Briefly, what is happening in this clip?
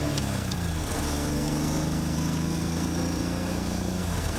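BMW E30's engine heard from inside the cabin as the car pulls away and accelerates through the gears.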